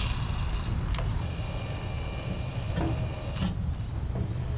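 Crickets chirping steadily over a low hum, with about three light clicks from a screwdriver as the back-panel screws of a pellet stove are taken out.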